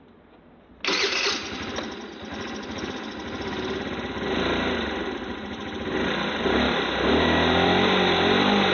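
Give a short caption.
Chinese scooter engine cranked in a short burst.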